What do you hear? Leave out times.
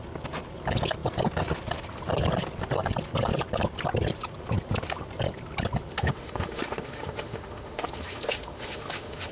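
Aquarium water sloshing and splashing as a gravel siphon and hands work in the tank, with irregular clicks and knocks.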